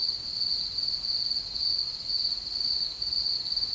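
Crickets chirping: a steady high trill that pulses about twice a second.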